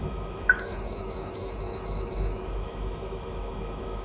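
A short key tone as OK is tapped on the HOMSECUR HDK SIP(B19) video intercom's touchscreen monitor. It is followed by the intercom's buzzer beeping seven times in quick succession, about four beeps a second, which confirms that all stored IC card users have been deleted.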